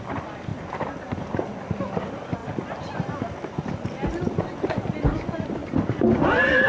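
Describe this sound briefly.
Horse's hoofbeats, a run of soft thuds as it canters around a sand arena.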